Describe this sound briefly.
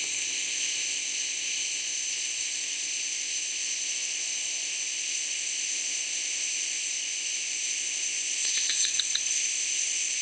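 Loud, steady, shrill insect chorus of swamp forest, made of two continuous high bands.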